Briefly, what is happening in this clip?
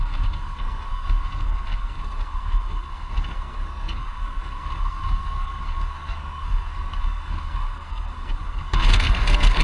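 Motorcycle riding noise picked up by a helmet-top GoPro in its protective case: wind rushing over the camera with the bike's engine underneath.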